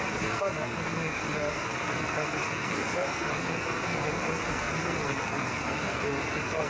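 A steady rushing noise, like running water or heavy rain, with faint, muffled voices underneath. It cuts off abruptly near the end.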